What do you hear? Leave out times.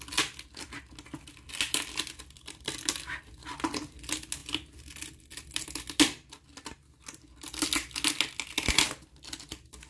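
Adhesive tearing as a plastic backing sheet is peeled off the aluminium key plate of a 2009 Apple keyboard: a run of uneven rips.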